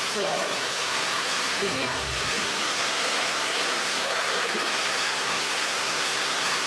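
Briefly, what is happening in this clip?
Heavy rain pouring down in a steady, loud hiss of downpour that stays even throughout.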